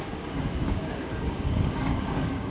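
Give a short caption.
Electric multiple unit (EMU) local train running past, its wheels rumbling and clattering steadily over the rails.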